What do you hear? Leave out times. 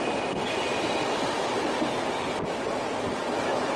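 Steady running noise of a moving passenger train heard from inside a sleeper coach: wheels on the rails and the coach rattling.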